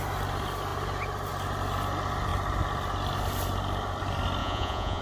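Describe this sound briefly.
Eicher 485 tractor's diesel engine running steadily under load as it drives a rotavator.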